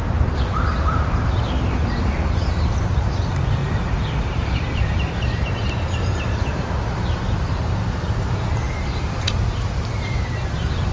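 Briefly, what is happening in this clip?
Outdoor ambience.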